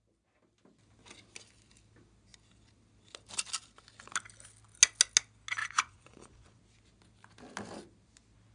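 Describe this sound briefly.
Close handling of small plastic clay containers and a plastic mould tray: scattered sharp clicks and crackles.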